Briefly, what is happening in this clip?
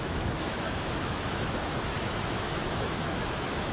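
A flash flood surging down a dry stream bed: a steady, loud rush of muddy floodwater.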